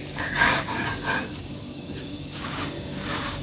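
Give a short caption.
Kitchen knife sawing back and forth through a toasted lavash omelette wrap onto a wooden cutting board, with short rasping strokes. The strokes come in two runs with a quieter spell between them.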